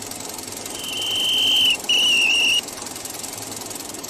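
Two high whistled notes. The first is held steady and swells for about a second, and after a brief break a shorter second note follows with a slight waver. Both sit over a steady hiss and low hum.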